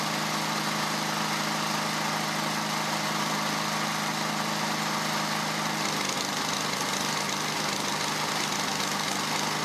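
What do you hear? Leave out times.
Walk-behind lawn mower's small engine, converted to run on propane, running steadily at idle.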